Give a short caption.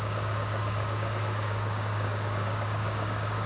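Crawler dozer's diesel engine running steadily with a constant low drone, working as the blade pushes snow, heard close to its exhaust stack from the operator's seat.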